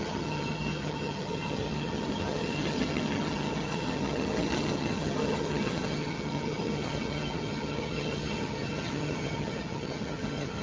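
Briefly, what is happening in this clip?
Freight train cars rolling past close by: a steady loud rumble and clatter of steel wheels on the rails, with a few steady high squealing tones from the wheels over it.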